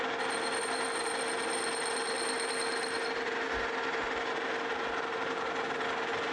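Metal lathe running, its spindle turning a cast iron wheel while the corners are chamfered: a steady machine hum with a constant gear whine. A faint high-pitched whine joins from about half a second in until about three seconds in.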